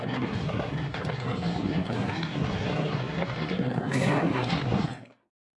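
Wind rushing over an action camera's microphone while riding a road bike, a steady noisy roar that grows hissier about four seconds in and cuts off suddenly a little after five seconds.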